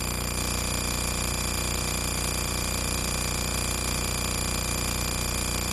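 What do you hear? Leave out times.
A loud, steady, unchanging mechanical-sounding drone with a constant high whine over it.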